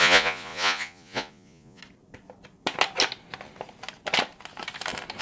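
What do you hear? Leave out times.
Hard plastic toy parts being handled and fitted together: irregular clicks and crinkly rustling.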